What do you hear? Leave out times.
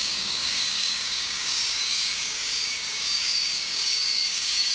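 Boeing 757-200 jet airliner taxiing.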